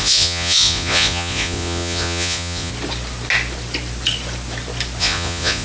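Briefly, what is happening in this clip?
Crab leg shells being cracked and picked apart by hand.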